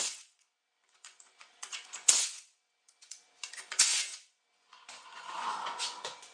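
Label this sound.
impact wrench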